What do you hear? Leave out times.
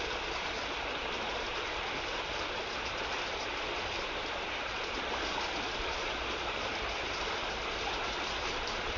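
Small river running fast over shallows, a steady rush of water.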